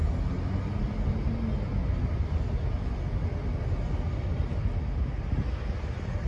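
Low, steady rumble of a Norfolk Southern GP38-2 diesel locomotive's EMD 16-cylinder two-stroke engine running, with wind buffeting the microphone.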